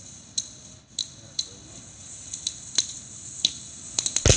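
Ground firework spraying sparks: scattered crackles and pops over a high hiss that swells from about halfway through, with the loudest pops near the end.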